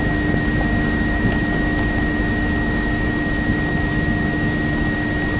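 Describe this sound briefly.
A held moment of silence in which only the steady hiss and hum of an old VHS recording and sound system is heard, with a faint high steady whine.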